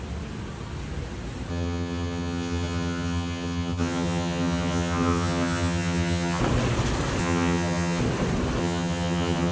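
Steady rushing hiss of a large store's indoor ambience, stepping up suddenly about four seconds in, with a faint low hum underneath.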